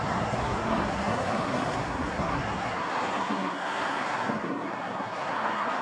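A steady loud rush of a Boeing 787 airliner coming in to land, mixed with heavy road traffic passing close by and wind on the microphone. The deep rumble fades about halfway through.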